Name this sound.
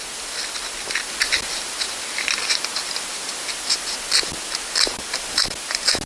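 wire connectors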